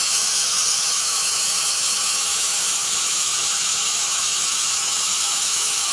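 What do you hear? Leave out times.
Band sawmill running steadily with a dense, high-pitched mechanical hiss.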